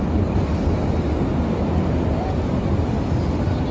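Berlin U-Bahn train at the platform, a steady loud rumbling noise with no distinct clicks or changes.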